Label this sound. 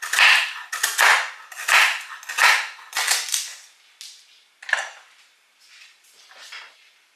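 kitchenware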